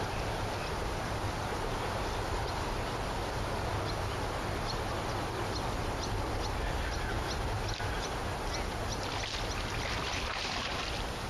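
Spinning reel being cranked against a hooked fish on a bent rod, giving off scattered light clicks that thicken into a cluster of louder clicks and rattles over the last few seconds. Behind them is a steady low rumble of wind and water.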